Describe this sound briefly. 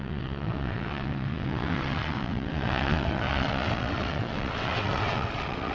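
Jet engines of a Volaris Airbus A320 airliner rolling along the runway past the listener.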